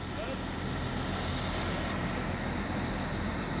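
Fire truck engine running steadily close by, a constant low drone with a broad rushing noise over it.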